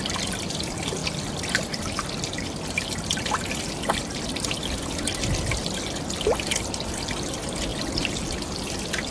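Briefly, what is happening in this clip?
A small, gentle waterfall of seep water splashing and trickling steadily into a deep plunge pool, with a few brief low bumps.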